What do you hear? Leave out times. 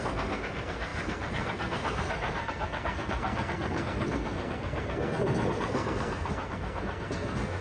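Passenger coaches of a steam excursion train rolling slowly past, their wheels clacking and rumbling over the rail.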